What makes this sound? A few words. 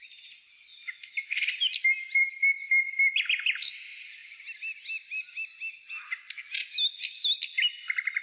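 songbird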